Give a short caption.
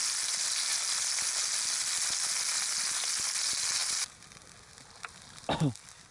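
Ground beef burger patty sizzling in oil in a small frying pan over a campfire.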